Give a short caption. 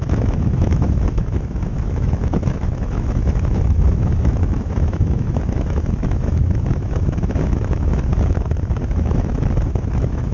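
Freefall wind rushing and buffeting over a helmet camera's microphone, a loud steady rumble.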